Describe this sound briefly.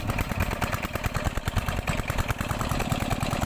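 12 hp Petter single-cylinder diesel engine starting.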